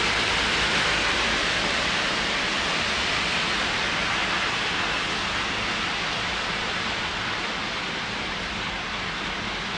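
Steady rain falling on a city street, an even hiss that slowly grows fainter.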